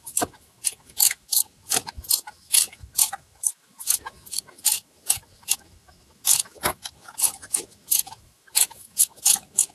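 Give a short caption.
Ratchet on a 22 mm socket clicking as it is swung back and forth to turn the BMW N42/N46 engine's crankshaft over by hand.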